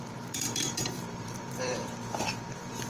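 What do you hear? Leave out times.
Eating by hand from a steel plate: wet chewing and mouth smacks with scattered small clicks of fingers and food against steel, over a steady low hum.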